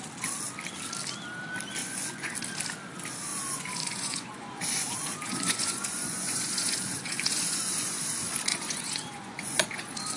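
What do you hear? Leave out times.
A faint siren wailing.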